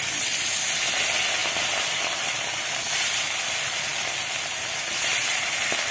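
Fish pieces frying in hot oil in a kadai, a loud steady sizzle.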